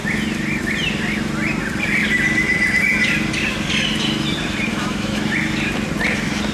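Many short, high chirping animal calls, some sweeping down in pitch, with one longer steady whistled note about two and a half seconds in, over a constant low hum.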